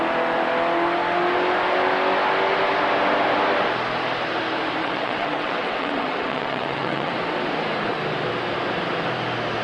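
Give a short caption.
Supercharged 408 stroker V8 in a 1993 Mustang making a dyno pull on the rollers.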